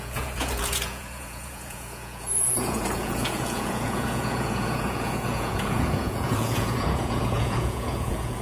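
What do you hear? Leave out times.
Rear-loader garbage truck's diesel engine running as a wheeled cart is tipped and emptied into the hopper.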